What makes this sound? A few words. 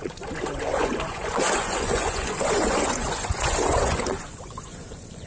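water splashing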